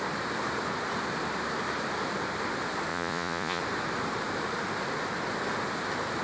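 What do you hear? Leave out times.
Steady rush of a shallow, rocky river.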